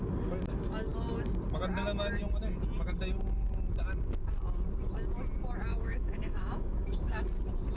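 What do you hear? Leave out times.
Car driving at road speed, heard from inside the cabin: a steady low rumble of tyres and engine, with people talking indistinctly over it.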